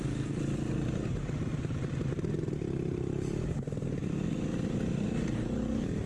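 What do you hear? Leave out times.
Dirt bike engine running at low speed, the throttle opening and closing over and over so its pitch keeps rising and falling as the bike picks its way over rocks, roots and mud. A few sharp knocks come from the bike clattering over the rough ground.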